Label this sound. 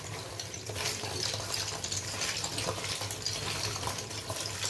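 seashells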